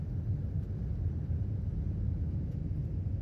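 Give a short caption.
Jet airliner's underwing turbofan engines heard from inside the cabin during takeoff and initial climb: a loud, steady deep rumble.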